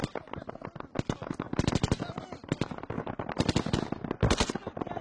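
Heavy gunfire: dense bursts of automatic fire, the thickest about two seconds in and twice more in the second half, with scattered single shots between them.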